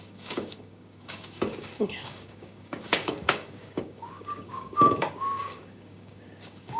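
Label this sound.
whistling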